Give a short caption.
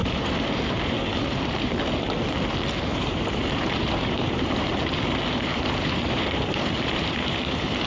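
Bicycle tyres rolling along a paved street, a steady crackling hiss with a few faint clicks.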